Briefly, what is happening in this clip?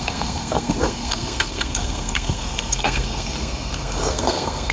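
Meat sizzling softly on a tabletop grill plate, with scattered light clicks of chopsticks against the grill and dishes.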